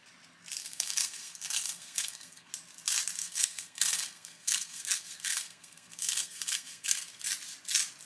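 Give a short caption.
Crisp sheets of seasoned seaweed (gim) being handled and broken up, with the plastic tray crinkling: irregular dry crackles and rustles, with a dense run of rapid crackling in the later part.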